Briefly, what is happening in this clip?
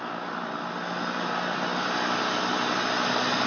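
PMMA and gaseous-oxygen hybrid rocket motor firing: a low burn.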